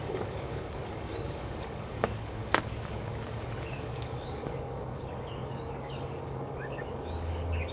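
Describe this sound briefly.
Outdoor field-edge ambience with small birds chirping.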